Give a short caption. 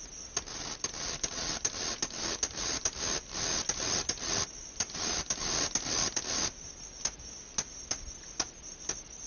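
Grasshopper clicking.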